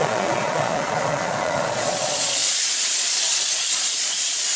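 A steady machine noise for the first couple of seconds, then a loud, high hiss of compressed air escaping. The hiss is typical of venting the cylinders of a large diesel engine before starting it.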